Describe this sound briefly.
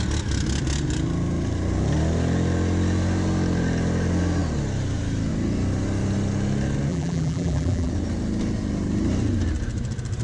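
Kawasaki Brute Force 750 ATV's V-twin engine revving up and down in quick surges over the bumps of a sandy trail.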